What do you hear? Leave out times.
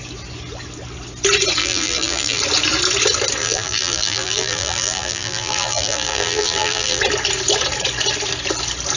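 Water pouring from a plastic container into an aquarium and splashing onto the surface.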